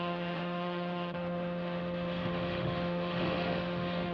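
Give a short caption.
A loud, steady horn-like warning tone at one low pitch with many overtones, starting sharply.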